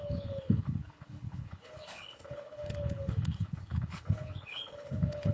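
Doves cooing in repeated low phrases, with a few short chirps from small birds.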